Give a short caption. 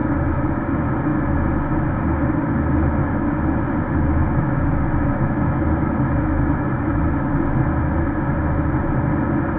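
Steady road and engine noise inside the cabin of a Porsche Cayenne S cruising on a snow-covered highway: a constant low rumble of tyres and engine with no changes.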